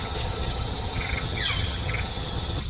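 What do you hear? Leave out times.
Woodland ambience: a steady high insect drone over a low rumble.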